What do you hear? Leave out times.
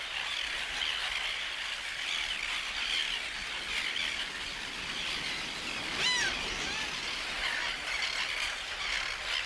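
Greater crested tern colony: a steady din of many terns calling.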